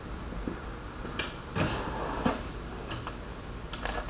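A handful of sharp, separate clicks and light knocks, about five over a few seconds: tools being handled on a shop floor.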